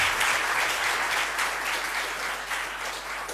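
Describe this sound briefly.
Audience applauding.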